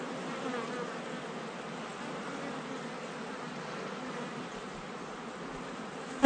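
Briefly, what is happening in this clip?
Honeybees flying around their hive, a steady faint buzzing hum.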